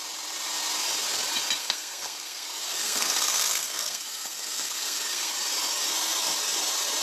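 White electric hand mixer running, its beaters whirring through thick cake batter in a glass bowl, steady with small rises and falls in level.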